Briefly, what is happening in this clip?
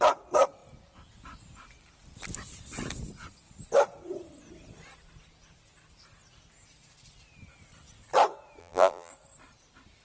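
Bull terrier barking.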